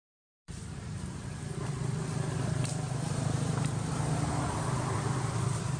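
A motor vehicle engine hums steadily, growing louder through the middle and easing off toward the end as it passes. A couple of faint clicks sound over it, and the sound drops out for about half a second just after the start.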